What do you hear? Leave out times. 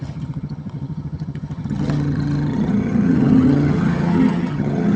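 Kymco K-Pipe 125's single-cylinder four-stroke engine heard through a mic inside the rider's helmet.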